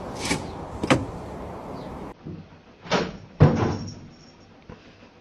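Knocks and thuds: two sharp knocks about half a second apart, then two heavier thumps a couple of seconds later.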